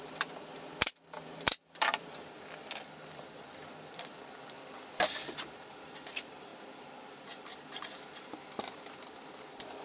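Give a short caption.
Pneumatic 23-gauge pin nailer firing 25 mm pins into the glued mitred corners, each shot a sharp snap.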